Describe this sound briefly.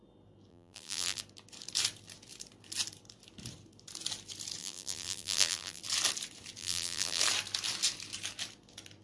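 Clear cellophane wrappers crinkling and crackling as they are pulled off swirl lollipops by hand, in two long bouts with a lull between them. A single sharp click sounds in the lull.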